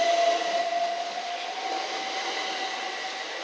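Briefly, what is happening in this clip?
Class 377 Electrostar electric multiple unit pulling out and accelerating past.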